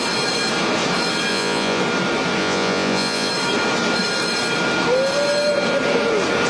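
Ceiling-mounted high-expansion foam generator running and discharging foam: a loud, steady rushing noise with a faint steady high tone, and a short whine that rises and falls about four and a half seconds in.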